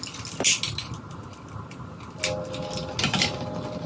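Light clicks and taps from a small jar being handled in the hands, with one sharper click about half a second in and a few fainter ticks later.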